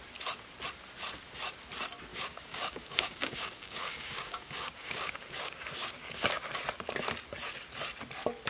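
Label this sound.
vegetable shredder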